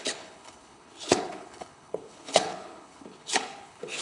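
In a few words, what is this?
plastering knife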